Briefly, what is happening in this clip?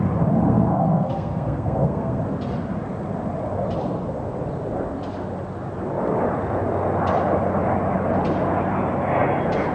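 Airplane engine noise from an aircraft flying over: a loud, steady roar that dips and swells again.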